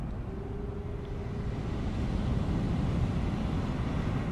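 A distant foghorn on the Golden Gate Bridge sounds one faint, steady low note from about half a second in to about two seconds, and starts again at the very end. Under it runs a steady low rumble that swells a little in the middle.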